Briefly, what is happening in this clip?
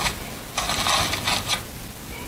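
Iceberg slime crackling faintly as fingers press into its dried crust, in several short crunchy bursts.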